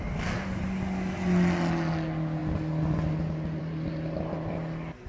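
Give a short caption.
Rally cars passing at speed on a closed stage, engines held at high revs. After an abrupt cut, a Suzuki Swift rally car accelerates past.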